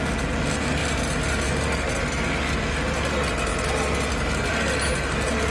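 Bus engine running steadily with a low drone, heard from inside the driver's cab while the bus is under way.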